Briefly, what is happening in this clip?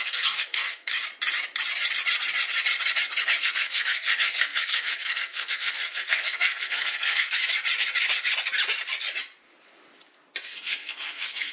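Small hand file rasping along the steel edge of a chainsaw guide bar in quick repeated strokes, taking off the burr along the bar's rails.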